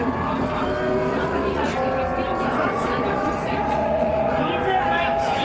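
Tram running along its track, heard from inside the rear car: a steady rumble with several whining tones that slowly glide up and down in pitch.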